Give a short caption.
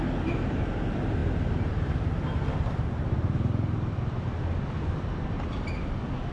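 Street traffic passing close by.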